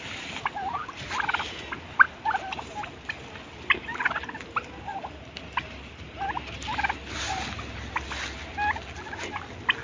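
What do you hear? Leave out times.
Domestic turkeys calling: many short calls scattered throughout, a few at a time.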